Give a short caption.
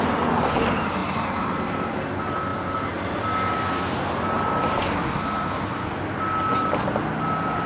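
A reversing alarm beeps repeatedly at a steady pace over the steady running of a Caterpillar 365C L excavator's diesel engine and hydraulics, with a few knocks during earthmoving.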